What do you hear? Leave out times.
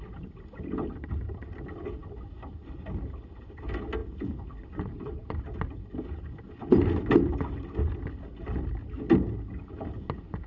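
Small outboard motorboat under way in choppy harbour water: a continuous low rumble with water sloshing and wind buffeting the microphone.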